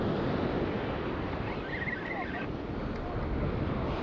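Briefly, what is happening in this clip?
Ocean surf washing against a rock ledge, with wind buffeting the microphone.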